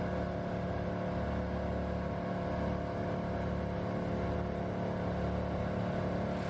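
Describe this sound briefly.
Heavy engine running steadily at a constant speed.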